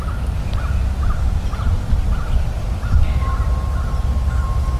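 A crow cawing in a long, even series, about two to three caws a second, over a low rumble; a single knock sounds about three seconds in.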